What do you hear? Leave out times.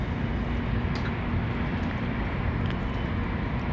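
Domestic cat eating wet cat food from a stainless steel dish at close range: scattered small clicks and smacks of chewing and licking. They sit over a steady outdoor background rumble.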